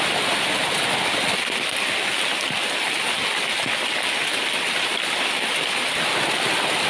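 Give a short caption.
Heavy tropical rain pouring steadily onto open water and jungle, heard from under a leaf-thatched shelter, a dense even hiss with a few sharp taps.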